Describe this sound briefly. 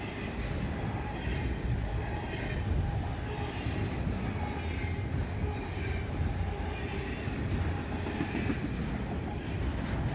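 Intermodal freight cars rolling past close by at speed: a steady loud rumble with wheels clacking over the rail joints.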